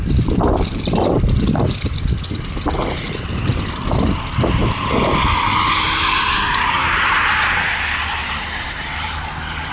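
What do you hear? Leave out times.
Road traffic passing by.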